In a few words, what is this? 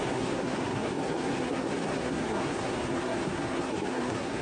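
splash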